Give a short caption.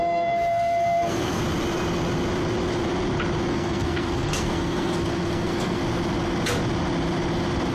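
Steady electrical hum of a stationary electric train heard inside the cab, with a constant low tone.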